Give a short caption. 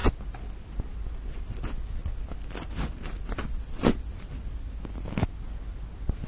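Close-miked marshmallows being pulled apart: irregular sticky tearing and crackling, with a few louder snaps.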